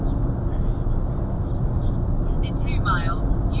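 Steady low rumble of a lorry's engine and tyre noise heard inside the cab at motorway speed. A voice starts about three seconds in.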